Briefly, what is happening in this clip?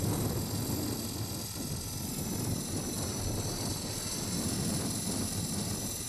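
Electric Blade CP Pro RC helicopter with a Feigao brushless motor in flight: the high motor whine wavers up and down in pitch as the rotor speed changes, with wind rumbling on the microphone underneath.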